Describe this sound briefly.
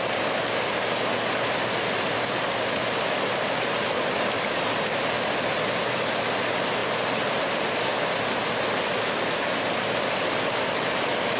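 River Tay white water rushing steadily over a shallow ledge of rapids.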